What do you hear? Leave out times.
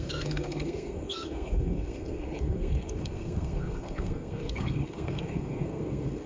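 Kayak moving slowly over calm water: a low, quiet rumble of wind and water around the hull.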